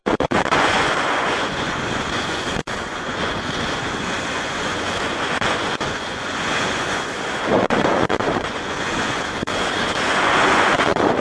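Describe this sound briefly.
Wind rushing over the microphone of a skier's camera, with the hiss of skis sliding on packed snow; the rush swells and fades several times.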